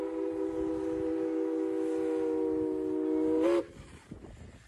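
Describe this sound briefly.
Steam locomotive's chime whistle blowing a chord of several steady notes in long blasts with short breaks.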